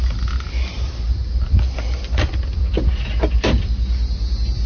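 Hand trigger spray bottle squirting in several short hissy bursts, about four of them between two and four seconds in, over wind rumbling on the microphone.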